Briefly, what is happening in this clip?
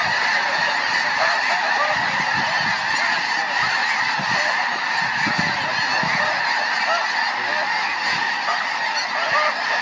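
A huge flock of snow geese calling overhead: a dense, continuous din of countless overlapping honks, steady throughout.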